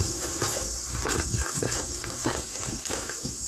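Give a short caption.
Footsteps on a dry dirt and stony trail.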